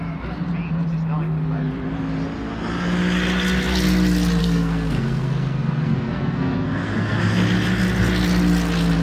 Soundscapes > Urban
Racetrack 2 (GT3 at Brands Hatch)
2024 GT3/4 races at brands hatch. Loud supercars constantly passing by. Commentators faintly heard.
race, engine